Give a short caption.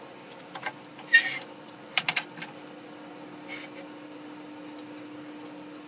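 Metal clanks and clicks of a wood lathe's tool rest and banjo being set in place and locked.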